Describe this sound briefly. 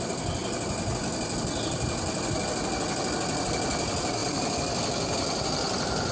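Maxitrak 3/4-inch scale live-steam traction engine running under radio control, with a rapid, even mechanical beat that grows louder as it approaches.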